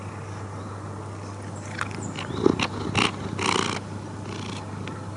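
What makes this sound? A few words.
cat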